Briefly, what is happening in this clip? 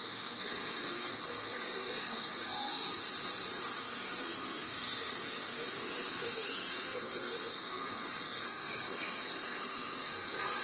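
Steady high hiss.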